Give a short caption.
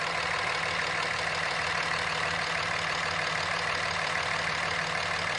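Cummins 5.9L 24-valve inline-six turbo diesel in a 2005 Ram, fitted with a Fluidampr viscous crankshaft damper, idling steadily.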